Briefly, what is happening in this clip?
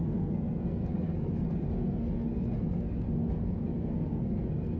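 Airbus A320 cabin noise on the ground.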